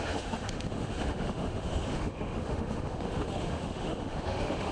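Narrow-gauge train carriage running along the track, a steady low rumble, with wind buffeting the microphone held out of the carriage window.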